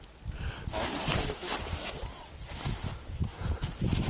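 Wind buffeting the microphone: a steady low rumble, with quiet voices underneath.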